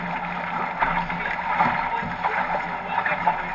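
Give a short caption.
Water rushing and splashing along the hull of a 505 racing dinghy under sail, with wind on the microphone.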